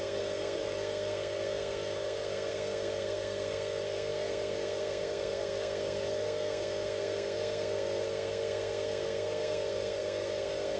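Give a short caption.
Air compressor motor running steadily without a break, a loud even hum with a hiss above it.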